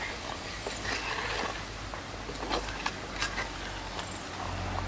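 Scattered light clicks and scrapes of a wooden spatula stirring food in a clay pot, over a faint steady low hum.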